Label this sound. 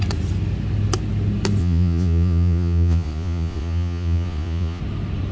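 spoon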